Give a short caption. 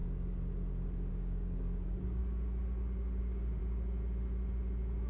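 Bobcat S850 skid steer's diesel engine starting abruptly and running steadily, loud inside the cab.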